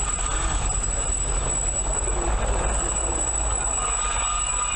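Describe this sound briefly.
Steady wind rumble on the microphone, with a distant helicopter running and a thin, steady high whine over it.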